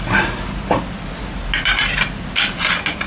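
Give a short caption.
Metal tube sections of a screw-together survival stick clinking and clicking against each other as they are handled and joined.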